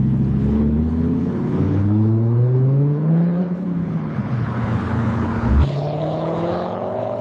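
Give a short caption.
Chevrolet Corvette V8 engines accelerating hard past the roadside one after another. Each engine note climbs in pitch, drops back and climbs again as the cars pull away.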